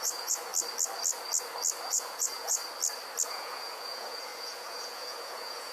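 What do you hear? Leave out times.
Night insect chorus.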